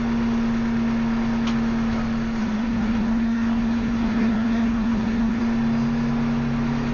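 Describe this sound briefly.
Case 580 Super M backhoe's diesel engine running steadily, heard from inside the cab as the machine moves off.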